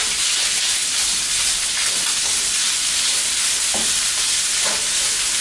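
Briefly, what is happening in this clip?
Canned tuna sizzling steadily in a frying pan, stirred with a spatula that scrapes and taps against the pan now and then.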